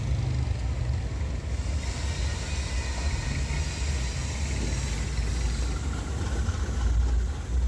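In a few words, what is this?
freight train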